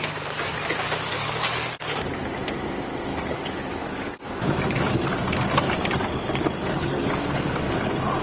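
Vehicle engine hum and road noise in three stretches, cut off abruptly about one and a half and four seconds in. The last stretch, a vehicle driving a rough dirt track, is the loudest.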